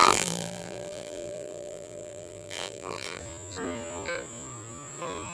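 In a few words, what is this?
air rifle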